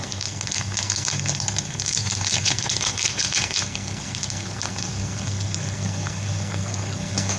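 Small paper sachet of ground pepper being shaken and tapped over a pan: a quick run of faint crinkling ticks for about three seconds, then it stops, with a low steady hum underneath.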